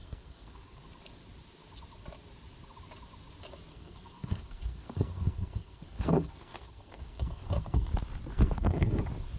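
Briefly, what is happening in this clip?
Handling noise from the camera on the drone: knocks and rubbing as it is gripped and moved about.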